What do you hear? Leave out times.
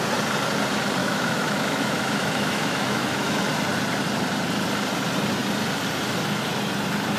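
Diesel engines of a tanker truck and a Case skid-steer loader running steadily while working in shallow floodwater. A constant low hum sits under a noisy rush.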